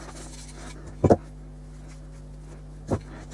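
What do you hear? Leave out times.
Workbench handling noise: scattered light knocks and clicks as hammer parts and tools are picked up and set down on a rubber work mat.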